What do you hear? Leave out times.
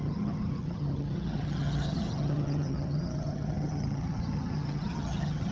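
Racing go-kart heard from on board while lapping at speed: a steady, loud motor drone whose pitch rises and falls again and again as the kart speeds up and slows for corners.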